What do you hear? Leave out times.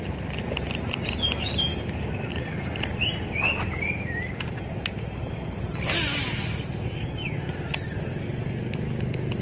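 Outdoor roadside ambience: a road vehicle passes.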